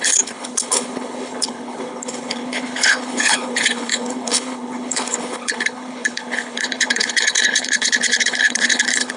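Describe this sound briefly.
Irregular clanks, clicks and knocks of steel stove parts being handled: the ammo can stove's box and square pipe sections taken out and fitted together.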